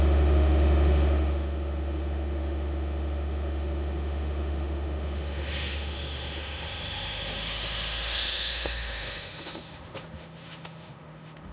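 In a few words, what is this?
engine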